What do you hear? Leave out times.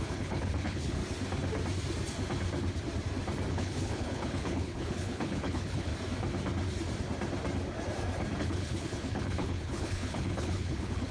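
Freight train of coal cars rolling steadily past: a continuous low rumble of steel wheels on rail, with rapid, irregular clicking as the wheels pass over the track.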